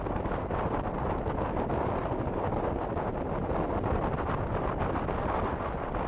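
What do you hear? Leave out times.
Steady wind rush over a helmet-mounted microphone on a motorcycle riding at road speed, with engine and road noise blended beneath it.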